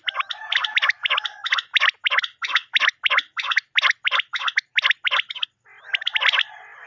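Common quail (batair) calling: sharp notes repeated rapidly, about three to four a second, over a fainter continuous chattering, pausing briefly near the end. A recorded calling sound played to lure quail into nets.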